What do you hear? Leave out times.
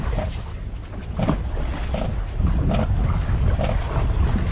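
Wind buffeting the microphone over water slapping around a small wooden fishing boat at sea: a steady low rumble with a few light knocks or splashes.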